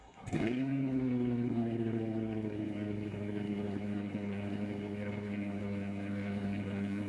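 Chevrolet C8 Corvette's 6.2-litre LT2 V8 starting for the first time on Kooks long-tube headers and green cats: a short crank, then it fires about half a second in with a rev flare that drops in pitch over a couple of seconds and settles into a steady, loud idle.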